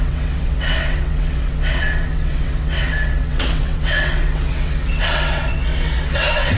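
A woman breathing hard, about one heavy breath a second, winded from high-intensity cardio exercise, over a steady low hum.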